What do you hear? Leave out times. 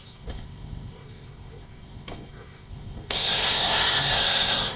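Ryobi corded electric drill running with its bit going into a plastic storage-bin rail.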